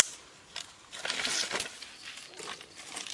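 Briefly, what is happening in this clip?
Dry sticks and branches being handled and laid on a pile of firewood, knocking and scraping together in irregular clatters, with a few sharp knocks.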